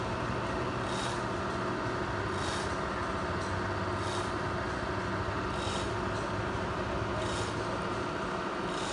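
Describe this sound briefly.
Komatsu excavator's diesel engine running steadily.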